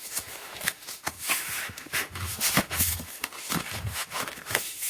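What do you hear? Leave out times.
Thick collaged junk-journal pages being turned in a ring-binder folder: irregular rustling and crinkling of paper and card with short clicks and a few soft knocks.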